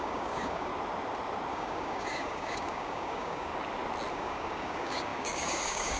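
Steady rush of a shallow trout river running over a rocky riffle, with a few brief whirring bursts from a fly reel as line is reeled in, the longest near the end.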